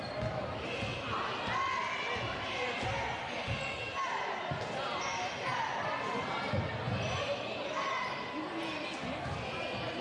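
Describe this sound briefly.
A basketball bouncing on a hardwood gym floor during play, under a steady chatter of many voices from spectators and players in a large gym.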